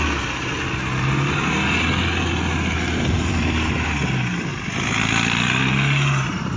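1994 Land Rover Discovery's 2.5-litre four-cylinder turbodiesel working hard as it climbs a soft sand dune, the revs rising and falling several times.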